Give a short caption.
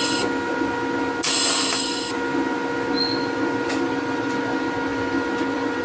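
Electric welding arc on a workpiece turning on a welding positioner.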